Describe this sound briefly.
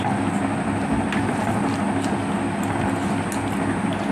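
Eating rice and curry by hand from a steel plate: soft squishing as fingers mix the rice, with scattered light clicks, over a steady low background hum.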